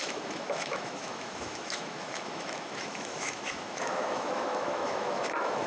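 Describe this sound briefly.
Scattered light clicks and taps as a spoon and small knife hollow out tomatoes, with the metal now and then knocking on the wooden cutting board.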